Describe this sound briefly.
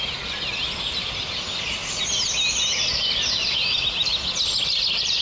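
Several birds singing at once in rapid, overlapping trills and chirps.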